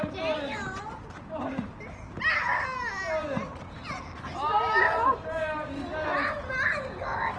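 Young children's high-pitched voices calling and shouting over one another in spurts, typical of kids at play.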